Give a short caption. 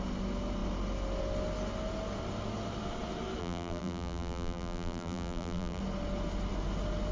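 Scania K230UB city bus's five-cylinder diesel engine and drivetrain, heard from inside the passenger cabin. It runs steadily.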